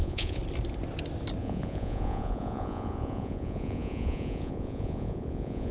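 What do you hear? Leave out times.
Steady low hum on a bass fishing boat, with scattered clicks and knocks of rod and reel handling on the deck while a spinning rod is cast and reeled.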